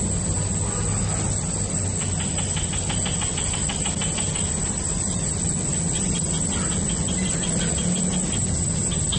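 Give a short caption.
Insects shrilling.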